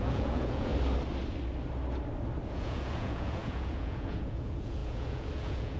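Wind buffeting the microphone on the open stern of a small tour boat under way, over the steady low rumble of its engine and the wash of its wake.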